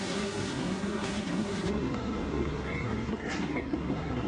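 Steady kitchen roar with clatter, then a rolling rumble, as of a loaded kitchen cart carrying stockpots being wheeled, with a few faint squeaks; the rumble drops away near the end.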